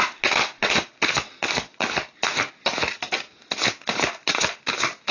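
A deck of chakra reading cards being shuffled by hand: a quick, even run of soft card slaps and flicks, about five a second.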